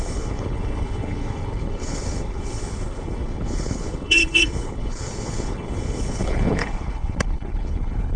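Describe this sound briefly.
A motorcycle on the move, its engine and road noise loud and steady.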